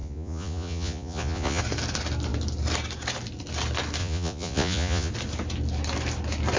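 Parcel packaging crinkling and rustling as it is handled and opened, in dense, irregular crackles.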